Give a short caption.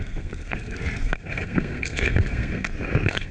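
Skis sliding and turning through soft snow, a continuous hiss that swells and fades with the turns, broken by frequent sharp clicks and knocks.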